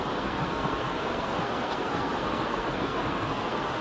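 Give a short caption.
Mountain stream rushing steadily over rocks: an even, unbroken wash of water noise.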